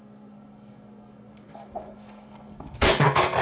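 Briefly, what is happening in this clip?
Computer keyboard and mouse clicking over a steady low electrical hum.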